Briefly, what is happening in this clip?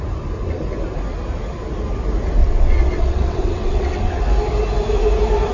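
Washington Metro train running in through the tunnel and braking to a stop at the platform.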